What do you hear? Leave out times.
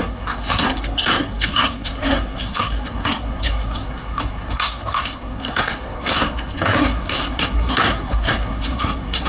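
Hard ice being bitten and crunched between the teeth.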